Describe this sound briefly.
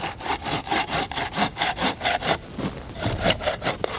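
Wooden-framed bow saw cutting through a fallen conifer trunk in fast, steady back-and-forth strokes.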